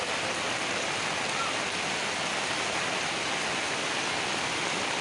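Steady rushing noise of muddy floodwater pouring down a street in heavy rain.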